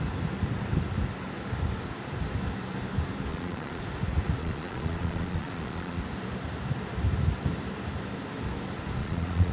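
Steady fan-like rushing background noise, with irregular low bumps and rustles of hands fitting crimped wire terminals onto a variac's terminal block.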